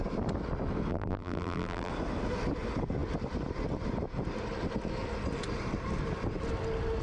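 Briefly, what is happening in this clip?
Wind rushing over the microphone while riding an e-bike along a street, with a faint steady whine underneath.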